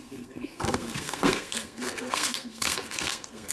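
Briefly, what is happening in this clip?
Cardboard hobby box and wrapped trading-card packs being handled: a run of short crinkles and rustles as the box's insert is lifted out and the stack of packs is pulled from the box.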